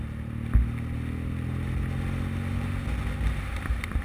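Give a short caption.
Motorcycle engine heard from on board while riding.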